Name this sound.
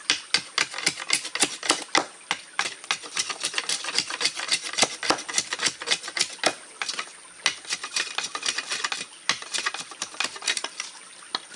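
knife scraping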